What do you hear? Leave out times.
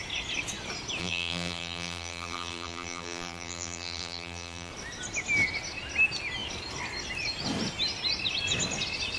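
Small birds chirping and trilling throughout.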